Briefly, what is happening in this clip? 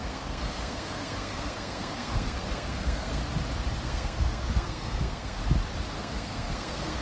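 Sea surf washing over a rocky shore, a steady rush of water, with wind gusting on the microphone.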